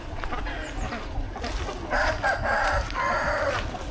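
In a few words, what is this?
chickens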